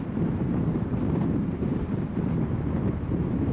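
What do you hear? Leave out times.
Steady road noise of a car driving along: tyre rumble and wind noise, even throughout with no separate events.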